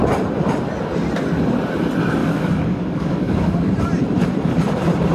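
San Francisco cable car running along its track: a steady rumble and clatter of wheels on the rails under a constant hum, with scattered sharp clicks.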